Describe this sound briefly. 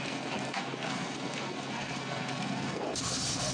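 A threshing machine driven by a steam traction engine runs with a steady hum.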